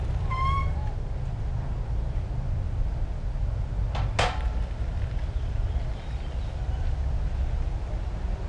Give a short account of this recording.
This recording happened next to the monument to the homosexuals persecuted by the Nazi.